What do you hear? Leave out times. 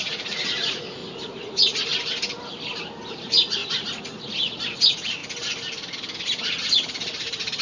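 Small songbirds chirping continuously.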